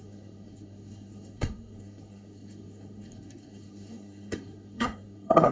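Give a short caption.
Scattered clicks and knocks of kitchen utensils and dishes on a countertop.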